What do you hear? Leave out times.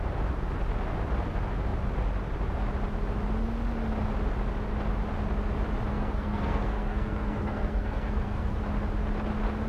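Wind rushing over the onboard camera of a Skyhunter FPV plane in flight, a steady noise.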